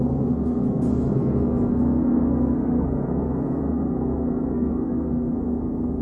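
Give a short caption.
A 39-inch Nepalese wind gong played with a hard rubber ball mallet.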